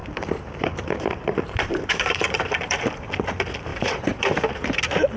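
Street hockey sticks and sneakers knocking and scraping on asphalt in a string of irregular sharp clacks.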